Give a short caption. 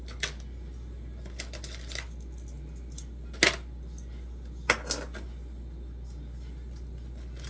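Paintbrush dabbing and scraping on a small canvas propped on an easel: scattered soft taps and scratches, with a few louder clicks, over a steady low hum.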